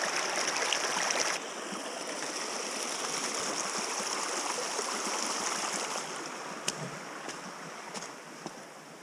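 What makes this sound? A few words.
stream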